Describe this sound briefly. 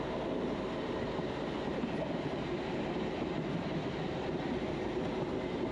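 Motorcycle-powered rail cart (a San Cipriano 'brujita') running along the railway track, a steady loud rattle and clatter of its wheels on the rails.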